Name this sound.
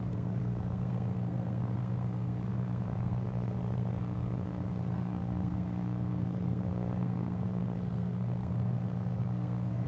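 hum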